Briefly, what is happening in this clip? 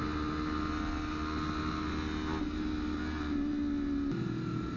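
Honda CBR250RR parallel-twin engine heard from the rider's seat while riding.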